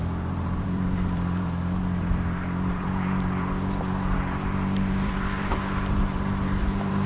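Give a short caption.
Vehicle engine running steadily at low speed.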